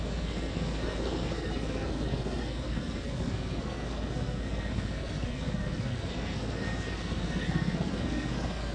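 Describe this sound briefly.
Military helicopter running on the ground, its engines and rotor making a steady, loud noise with a faint high whine.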